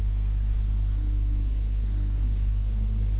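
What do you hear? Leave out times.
Steady low electrical hum in a quiet room, with no other sound standing out.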